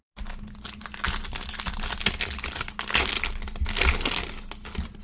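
The gold foil wrapper of a Panini Select football card pack being torn open and crinkled by hand: a dense crackling that grows louder, then fades near the end.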